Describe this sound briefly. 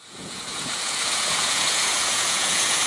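Steady rushing outdoor ambience that fades in after a brief silence.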